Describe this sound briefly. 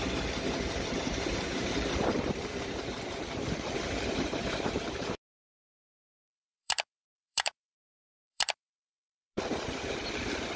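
Heavy diesel construction machinery engines running steadily.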